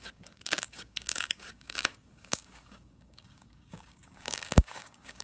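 Purple slime squeezed and folded by hand, giving squelches and bursts of crackling as trapped air bubbles pop, in several separate handfuls. One sharp, loud pop about five seconds in is the loudest sound.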